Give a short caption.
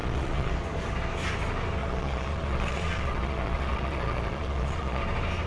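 DAF truck's diesel engine running steadily.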